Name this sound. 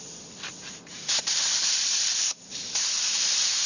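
cutting torch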